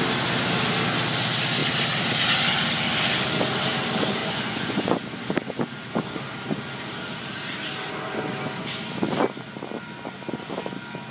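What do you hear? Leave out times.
Amtrak Pacific Surfliner train departing.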